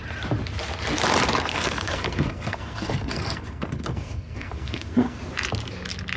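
Paper crinkling and hands fumbling with a plastic prescription pill bottle: faint rustles and small clicks, with a louder rustle about a second in.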